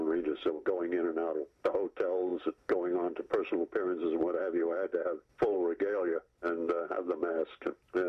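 Speech only: a man talking over a telephone line, the voice thin and narrow.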